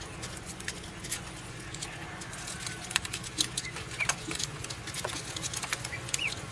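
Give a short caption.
Ducklings pecking at feed in a plastic dish: many sharp clicks of bills against the dish and feed, with short high peeps here and there.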